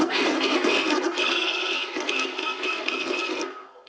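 Crazy Cart's brushless electric drive motor spinning under the foot-pedal throttle and running with a steady whine, then winding down near the end. It runs smoothly with its three hall effect sensors just replaced.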